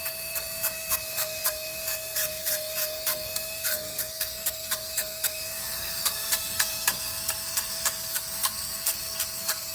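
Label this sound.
rotary tool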